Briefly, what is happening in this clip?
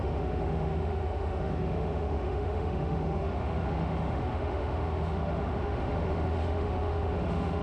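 Tractor diesel engine running steadily under load, driving a tractor-mounted flail hedge trimmer as it cuts, heard from inside the cab. There is a steady whine over the engine note and a few light clicks.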